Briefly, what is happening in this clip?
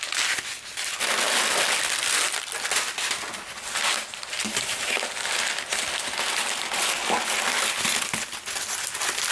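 Crumpled brown kraft packing paper rustling and crinkling as hands dig through a cardboard box and lift out a wrapped item.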